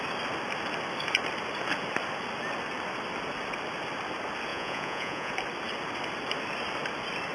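Steady rushing background noise with a few faint, scattered clicks.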